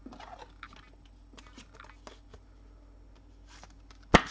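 Light rustling and clicking of trading cards and card sleeves being handled at a table, with one sharp tap or knock a little before the end.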